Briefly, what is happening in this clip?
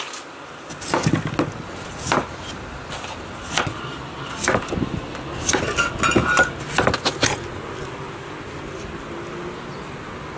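Kitchen knife cutting peeled raw potatoes into chunks on a wooden cutting board: irregular sharp knocks of the blade through the potato onto the board.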